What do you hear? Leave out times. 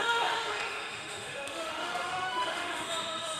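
Badminton rally in a large sports hall.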